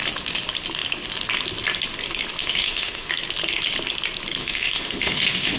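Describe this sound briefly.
Masala-coated fish pieces deep-frying in hot oil in an iron kadai: a steady, dense crackling sizzle of many fine pops.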